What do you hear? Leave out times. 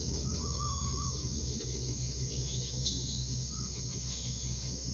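Steady chorus of insects from the riverside vegetation.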